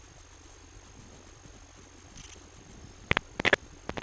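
Muffled, steady low rumble of wind and airflow on the open ultralight aircraft in flight, with three sharp clicks or knocks in the last second.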